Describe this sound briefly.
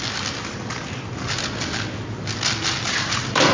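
Rapid turning of a speedcube.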